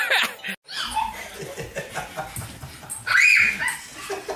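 A baby laughing in short, high giggles that break off under a second in. After a brief gap there is a low rumble, with one high squeal about three and a half seconds in.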